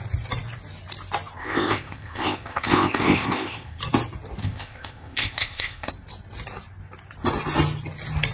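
Close-miked eating sounds: slurping and sucking soft bone marrow from a split roasted bone, with wet chewing and mouth smacks coming in irregular bursts. The loudest stretch is about one and a half to three seconds in.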